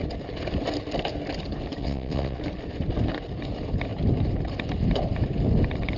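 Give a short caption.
Mountain bike rattling and crunching over a loose volcanic gravel trail, picked up by the rider's action camera along with heavy wind buffeting on its microphone.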